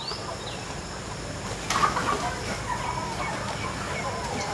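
Peruvidai chickens clucking faintly in short calls, with one louder call about two seconds in.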